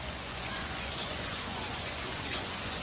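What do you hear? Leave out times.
Steady hiss of falling water with faint scattered ticks and drips.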